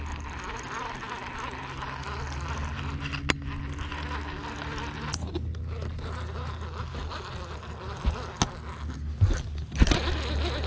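Boat motor running steadily while the boat trolls, under a haze of water and wind noise. A few sharp knocks come near the end.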